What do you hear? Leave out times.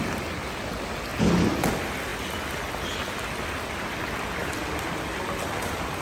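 A huge kazan cauldron of meat and broth for plov at a rolling boil, giving a steady rain-like bubbling and hissing.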